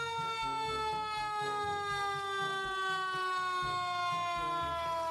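Fire truck siren sound: one long siren tone sliding slowly and steadily down in pitch.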